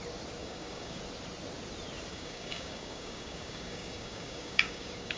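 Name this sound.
animal call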